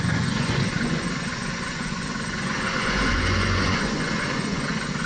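Loaded light truck's diesel engine running at low speed as it crawls through mud, with a deeper swell of rumble about three seconds in.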